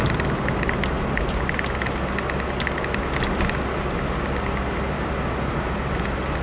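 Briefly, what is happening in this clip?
Steady engine hum and tyre noise of a vehicle driving along a road, heard from its onboard camera.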